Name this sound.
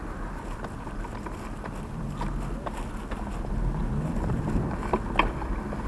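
vehicle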